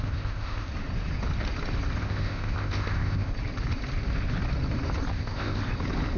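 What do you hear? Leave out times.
Mountain bike rolling fast down a dirt singletrack, with a steady wind rumble on the action-camera microphone and the tyres running over dirt. Now and then the bike knocks and rattles over bumps.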